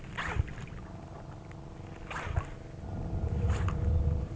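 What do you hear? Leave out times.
Wind rumbling on the microphone by the open sea, with four short rushing splashes or scuffs.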